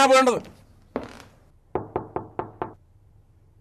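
Knuckles knocking on a door: one knock about a second in, then a quick run of five knocks. A voice calls out briefly at the very start.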